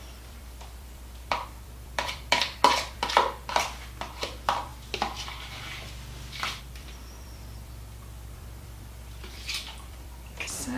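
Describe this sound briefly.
A spoon tapping and scraping against a small bowl as thick sour cream and ranch dressing is scooped out and dolloped onto a layered salad.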